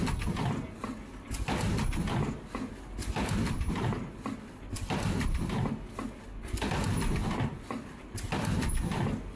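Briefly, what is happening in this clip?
Richpeace automatic surgical mask machine running.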